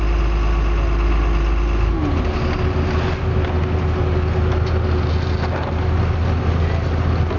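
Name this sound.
construction machinery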